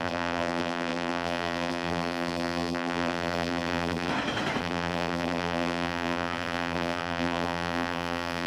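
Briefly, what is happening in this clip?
Cars of a BNSF intermodal freight train, loaded with trailers and containers, rolling past close by: a loud, steady rumble of steel wheels on rail with clickety-clack. Brief faint high squeals come from the wheels a couple of times.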